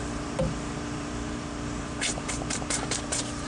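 Light clicks and ticks from handling a plastic radar detector on its suction-cup mount: one click about half a second in, then a quick run of about seven ticks a little past the middle, over a steady low hum.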